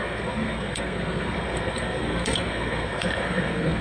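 Metal spoon tapping against a ceramic bowl while eating: four small sharp clicks, one about a second in, a close pair about two and a half seconds in and one just after three seconds, over a faint steady background noise.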